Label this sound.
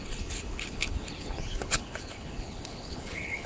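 bamboo tapping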